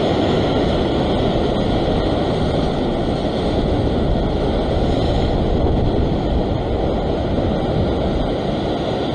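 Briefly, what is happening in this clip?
Ocean surf surging and washing over a rocky shore ledge: a steady rush of breaking swell, swelling louder a few times, with wind on the microphone.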